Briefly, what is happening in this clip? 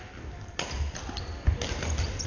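Badminton rally on a hardwood gym floor: repeated sharp racket hits on the shuttlecock, sneakers squeaking briefly, and feet thudding on the wood.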